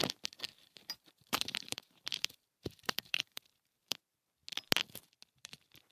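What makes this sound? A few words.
microphone handling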